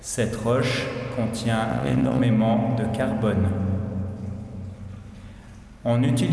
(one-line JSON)
{"title": "Seraing, Belgique - Abandoned tank", "date": "2017-03-18 17:40:00", "description": "In the abandoned coke plant, I'm explaining the factory process in a ammonia tank.", "latitude": "50.61", "longitude": "5.53", "altitude": "67", "timezone": "Europe/Brussels"}